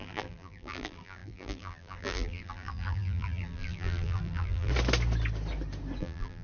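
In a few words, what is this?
chickens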